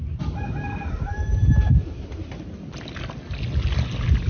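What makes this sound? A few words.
rooster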